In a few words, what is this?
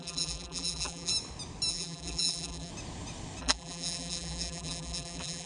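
animal calls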